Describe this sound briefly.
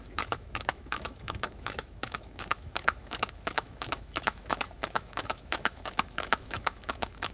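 Horse-drawn cart on the move: a continuous, fast clatter of hoof clip-clops over a steady low rumble.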